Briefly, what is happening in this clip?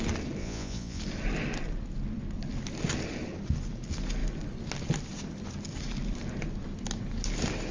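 Disposable gloves rubbing and squeezing a silicone pimple-popping practice pad, with soft crinkling and scattered small clicks.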